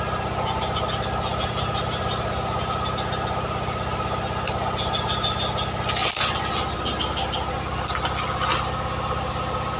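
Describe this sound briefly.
Insects droning steadily at a high pitch, with other insects chirping in short repeated trills.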